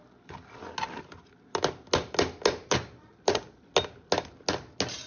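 Metal spoon scraping and knocking against a plastic strainer while pressing blended red chile through it into a metal pot. A few scattered strokes, then from about two seconds in a quick regular run of sharp strokes, about four a second.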